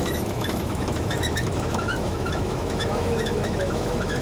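Steady engine and road noise of a moving vehicle in traffic, a dense low rumble with faint scattered street sounds above it.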